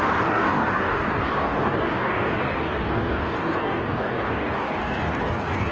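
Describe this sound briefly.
Airbus A350-900's Rolls-Royce Trent XWB turbofans at low taxi thrust as the jet rolls and turns onto the runway.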